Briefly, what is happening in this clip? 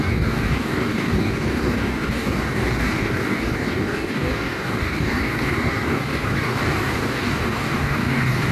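Motorcycle riding at a steady pace: the engine runs evenly under a constant rush of road and wind noise.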